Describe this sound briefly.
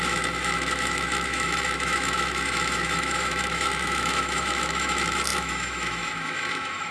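Homopolar motor running: a stack of disc magnets on a screw hanging from a magnet spins fast while a wire rubs against its side, making a steady rattling whir.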